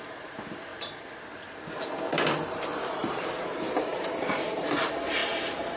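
A few light clicks of metal tools, then a sharp clatter as a tinned metal ring is set down on a fire brick about two and a half seconds in. A steady hiss, typical of a gas soldering torch flame, starts just before the clatter and carries on under a few smaller knocks.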